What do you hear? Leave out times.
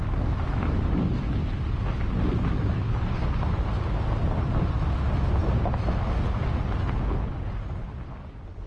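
A car on the move: steady road and wind noise with a heavy low rumble and wind buffeting the microphone.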